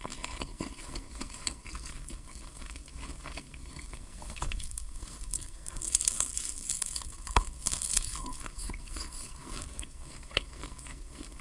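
Close-miked eating sounds: chewing, then crisp crunching bites into a fried chicken wing about five and a half seconds in, with one loud crunch near the middle.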